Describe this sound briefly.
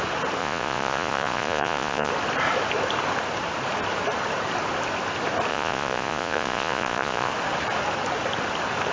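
Steady rushing of flowing creek water, with a few faint knocks now and then.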